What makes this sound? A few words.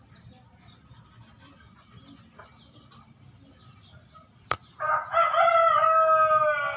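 rooster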